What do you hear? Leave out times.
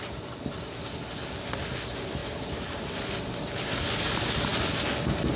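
Dry-erase marker writing on a whiteboard.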